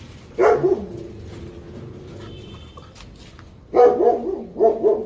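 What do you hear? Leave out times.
Puppies barking in short, high yaps.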